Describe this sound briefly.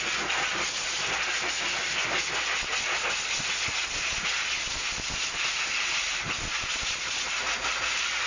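High-velocity pet dryer blowing a steady, loud rush of air through its hose onto a dog's coat to dry it.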